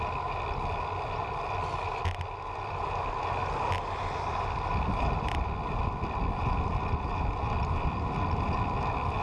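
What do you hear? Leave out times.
Steady drone of a moving vehicle ridden at speed, with a constant whine and heavy wind rumble on the microphone.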